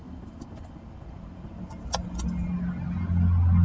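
Low, steady engine drone that swells over about two seconds and cuts off just at the end, with a few faint taps before it.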